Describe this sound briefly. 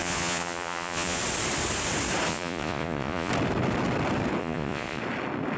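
Freefall wind rushing hard over a skydiving camera's microphone.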